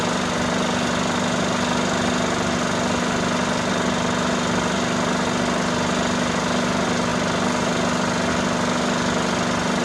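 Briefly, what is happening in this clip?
Cine film projector running, a steady mechanical hum that holds the same pitch throughout.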